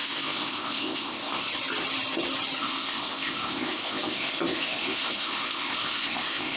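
Masala of spice powders and a little water sizzling in a frying pan with a steady hiss, while a spatula stirs it, giving a few short taps and scrapes.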